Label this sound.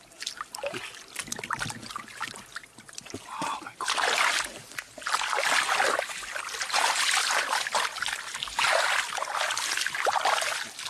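water splashing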